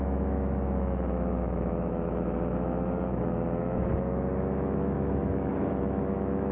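Paramotor engine and propeller running steadily in flight, a droning note whose pitch dips briefly about three seconds in and then climbs back.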